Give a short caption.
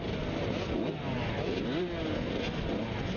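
A row of 85cc two-stroke motocross bikes revving at the starting gate, many engines rising and falling in pitch over and over and overlapping.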